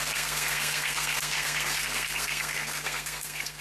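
Audience applause, many hands clapping, slowly dying away toward the end, over a steady low electrical hum.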